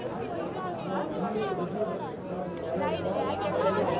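Indistinct chatter of several people talking at once, with no single voice clear enough to make out words.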